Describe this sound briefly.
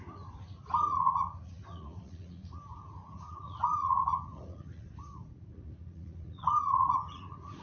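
Zebra doves (perkutut) cooing.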